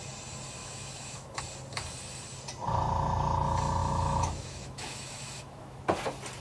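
Small airbrush compressor motor running for about a second and a half, starting about three seconds in and cutting off abruptly, while the airbrush is being cleaned out. Around it, a faint steady hiss of air through the airbrush and a few light clicks.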